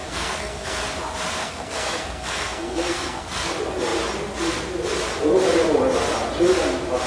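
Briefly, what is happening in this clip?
JR Kyushu 8620-class steam locomotive pulling slowly into a station platform, with a low rumble and hiss and the voices of a waiting crowd.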